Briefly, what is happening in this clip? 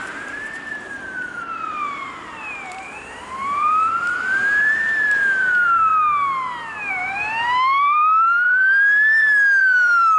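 Ambulance siren in a slow wail.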